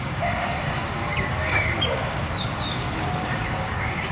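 Outdoor ambience: a steady low rumble with scattered short, high chirps and whistles.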